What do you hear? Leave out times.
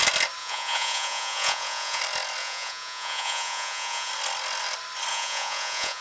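A gouge cutting a spinning sugar maple crotch blank on a wood lathe, a steady rough scraping that swells and drops as the tool takes passes.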